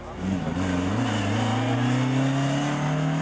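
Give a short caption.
Toyota Corolla Levin TE27 rally car's four-cylinder engine revving hard on a rally stage, its pitch climbing through each gear and dropping at every shift, over several passes.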